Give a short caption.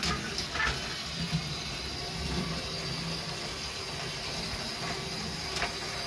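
LEGO 6399 monorail train's 9-volt motor running as its gear cog drives along the toothed monorail track: a steady mechanical whirr.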